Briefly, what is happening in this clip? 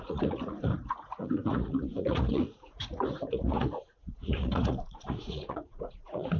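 Water slapping and sloshing against the hull of a small boat drifting on open sea, mixed with irregular knocks and clatter from handling gear aboard.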